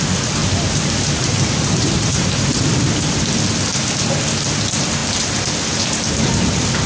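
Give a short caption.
Heavy rain falling steadily on leaves and the ground, a constant hiss with many individual drops ticking close by.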